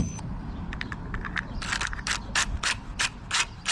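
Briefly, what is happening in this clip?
Power drill running in repeated bursts against a pebbledash masonry wall, its motor whine rising and falling in pitch as it speeds up and slows.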